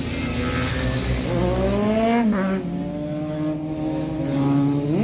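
Motorcycle engine under way. The revs climb for about a second, drop sharply at a gear change, run steady, then rise and fall in a quick throttle blip near the end.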